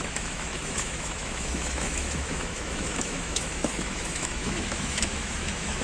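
Steady outdoor background hiss with scattered faint ticks, no speech.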